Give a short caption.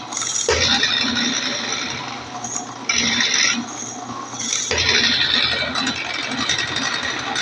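Bench drill press running with a 22 mm spade bit boring into a wooden board.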